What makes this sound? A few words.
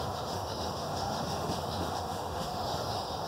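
songbird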